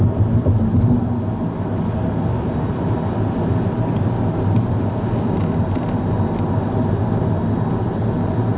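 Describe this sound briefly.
Car cabin road noise at highway speed.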